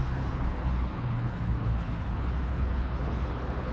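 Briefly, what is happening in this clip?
Steady low rumble of city road traffic and vehicle engines, with no single event standing out.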